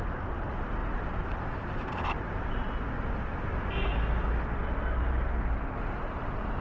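Steady city street traffic noise through a mini spy camera's small microphone: a continuous rumble and hiss, a little louder about three and a half seconds in, with a few faint short high tones.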